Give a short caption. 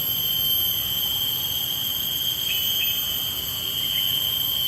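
A steady insect chorus: continuous high-pitched trilling at several pitches at once, unbroken throughout, over a low rumble.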